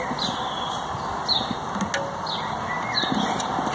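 Steady background hiss with a bird giving short falling chirps about once a second, and a single sharp click about two seconds in.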